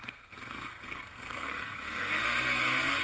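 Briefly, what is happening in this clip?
Yamaha TT-R dirt bike's four-stroke single-cylinder engine running low and steady on the trail.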